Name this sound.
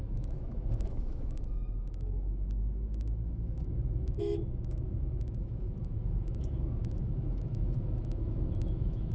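car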